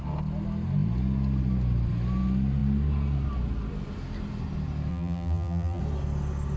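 Car engine heard from inside the cabin in slow traffic: the engine note rises about a second in as the car pulls forward, drops back around three seconds in, then runs steady.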